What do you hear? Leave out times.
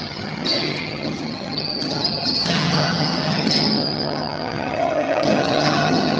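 Basketball bouncing on a hardwood gym floor, with short high squeaks and the shouts and cheers of spectators and players in a large gym.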